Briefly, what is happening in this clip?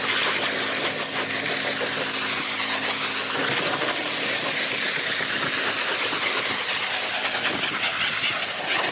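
Pressure washer lance spraying water onto a van's foam-covered panels, rinsing the snow foam off, a steady hiss of spray over the low, even hum of the pressure washer running.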